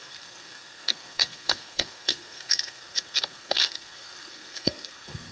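Sharp clicks and knocks of a metal hand trowel against stones and gravelly soil, about a dozen in quick succession between about a half and three and a half seconds in, then a few fainter knocks.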